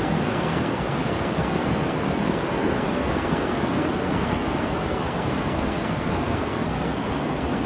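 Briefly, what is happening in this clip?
Ocean surf breaking on a beach.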